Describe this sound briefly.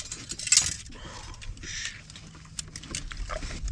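A halibut being landed in a landing net against a plastic fishing kayak: many short, irregular knocks, rattles and scrapes as the fish thrashes and the net frame and gear clatter on the hull, over a low rumble.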